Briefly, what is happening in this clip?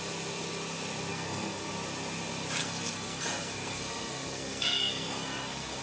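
Steady machine hum of a roll-winding machine and its surroundings, with several short clicks and knocks spread through.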